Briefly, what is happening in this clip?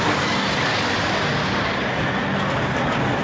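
Steady, dense street traffic noise with no break.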